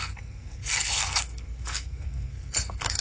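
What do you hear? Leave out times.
Pencil being turned in a small hand-held sharpener.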